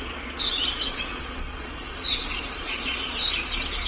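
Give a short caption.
Small songbirds singing in a meadow, several short phrases of quick falling notes and trills with pauses between them, over a faint steady background hiss.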